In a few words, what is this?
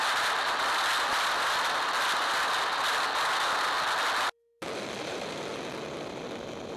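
rocket motor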